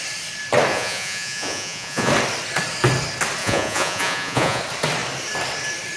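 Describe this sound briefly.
Radio-controlled saloon cars racing on a carpet track, their motors whining high and rising and falling in pitch. Frequent sharp knocks come from cars hitting each other and the track barriers.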